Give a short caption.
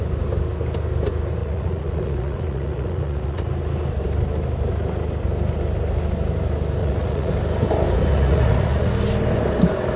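Off-road 4x4's engine running at low revs as it crawls over a rough track, a steady low drone.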